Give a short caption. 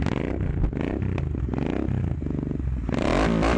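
Royal Enfield Continental GT 650's parallel-twin engine, fitted with an aftermarket AEW 101 exhaust, revved on the stand in a series of throttle blips.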